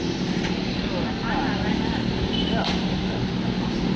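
Outdoor background of a low steady hum with faint voices in the distance, and one sharp click or snap about three seconds in.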